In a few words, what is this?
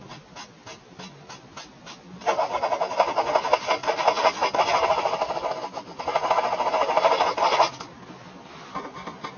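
pencil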